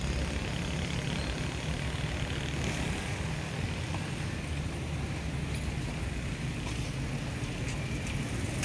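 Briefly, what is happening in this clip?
Street traffic noise: a steady mix of vehicle engines running.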